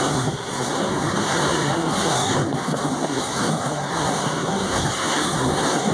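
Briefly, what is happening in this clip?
Wind buffeting the microphone over the steady noise of water and a small motorboat running, heard from aboard the boat.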